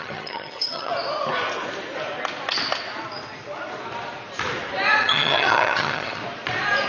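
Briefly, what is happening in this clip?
A basketball being dribbled and bouncing on a hardwood gym floor, with players' and spectators' voices calling out in the echoing gym.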